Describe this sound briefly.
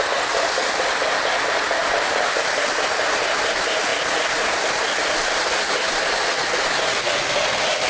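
Lionel O-gauge Chicago & Alton Hudson locomotive pulling its passenger cars on FasTrack, running steadily with a continuous rolling hiss and whir from wheels and motor.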